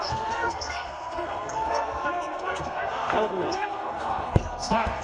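Live basketball court sound: a ball bouncing on the hardwood and sneakers squeaking in short high glides, with one sharp knock about four and a half seconds in, under a commentator's voice.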